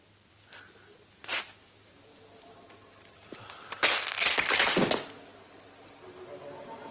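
Two faint knocks, then about halfway through a quick run of loud cracking, crashing impacts lasting about a second.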